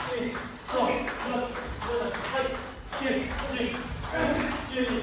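Table tennis ball in a fast doubles rally: rackets strike it and it bounces on the table about twice a second.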